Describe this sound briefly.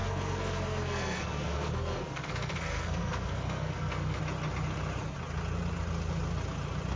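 Diesel engine of a Merlo loader running and changing speed as it maneuvers a tree-shaker harvesting head.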